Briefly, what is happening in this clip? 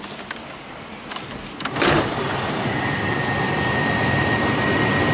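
Pickup's V8 idling quietly inside the cab.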